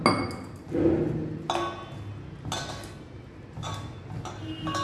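Stainless steel mixing bowl knocked and ringing about once a second as a hand works oil into flour in it, with soft rubbing of the flour between the knocks.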